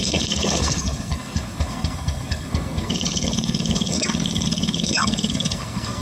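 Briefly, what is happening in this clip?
Male sharp-tailed grouse dancing on a lek.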